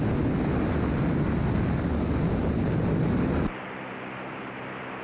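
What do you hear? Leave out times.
Single-engine light aircraft (Inpaer Conquest 180) engine and propeller heard as a steady droning hum inside the cabin.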